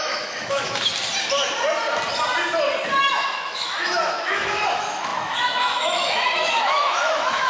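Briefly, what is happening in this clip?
Basketball bouncing on a hardwood gym court, with several voices calling out across the hall.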